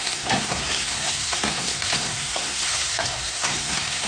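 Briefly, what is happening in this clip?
Mushrooms frying in olive oil in a pan, sizzling, while a wooden spoon stirs them with irregular scraping clicks.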